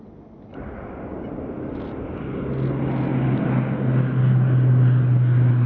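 Airbus A400M Atlas's four TP400 turboprop engines climbing out after takeoff. The sound comes in about half a second in and grows steadily louder, and a steady low propeller drone joins it about two and a half seconds in.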